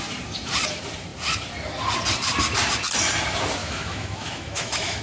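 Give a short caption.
Short, irregular scraping and rubbing strokes from hands working the copper winding wire of a rewound toroidal transformer.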